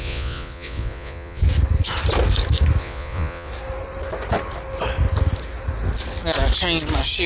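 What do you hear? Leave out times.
Handling noise from a phone held close to the body while it is moved about.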